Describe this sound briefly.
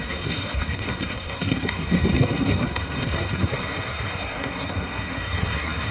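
Walking on paving stones: footsteps and the light tapping of small dogs' paws, with irregular low thumps.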